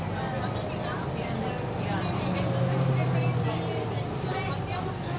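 City bus engine and drivetrain running inside the passenger saloon as the bus drives, growing louder about two and a half seconds in, with a faint whine falling in pitch.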